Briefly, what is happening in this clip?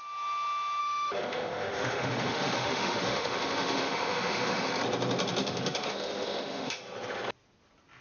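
Stick welding: the arc crackles and sizzles as a flux-coated rod burns into steel held in a vise.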